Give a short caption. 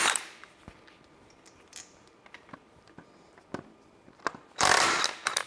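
Ratchet wrench clicking in quick irregular runs while loosening the nuts that hold the final drive housing to an Allis-Chalmers D17 tractor.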